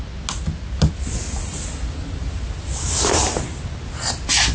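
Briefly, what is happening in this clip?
Mostly quiet.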